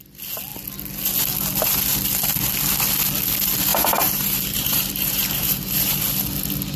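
Plastic disposable glove crinkling as a hand tosses zucchini slices in dry tempura batter mix in a bowl, with a quick run of about four sharp clicks about three and a half seconds in. The sound cuts off suddenly near the end.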